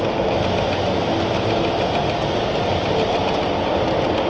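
Model train running past on its track: a steady rumble of wheels and motor.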